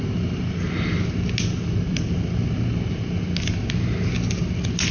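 Small plastic toy pieces clicking and rubbing as they are handled and fitted together by hand: a few faint, short clicks, the sharpest about five seconds in, over a low steady room hum.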